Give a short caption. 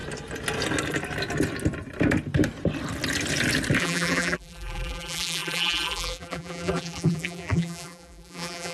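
Water-soaked green floral foam squeezed and crushed in a hand: crackling, squishing crunches as the foam breaks down, with water squeezing out and dripping. The sound breaks off abruptly a few times between takes.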